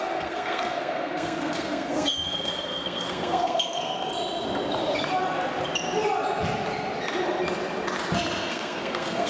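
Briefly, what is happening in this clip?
Celluloid-type table tennis balls clicking off bats and tables, with hits from several games at once, over background chatter of voices in a large sports hall.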